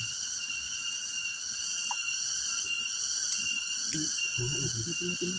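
Steady chorus of insects, crickets or cicadas, a high shrill buzz that pulses evenly. A couple of sharp clicks come about three and a half and four seconds in.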